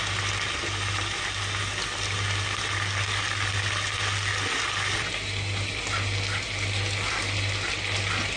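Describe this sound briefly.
Diced potatoes, carrots and onions sizzling in oil in a steel pot, a steady frying hiss.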